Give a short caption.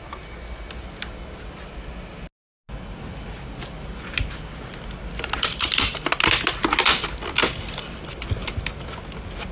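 Support material being snapped and peeled off a 3D-printed plastic part.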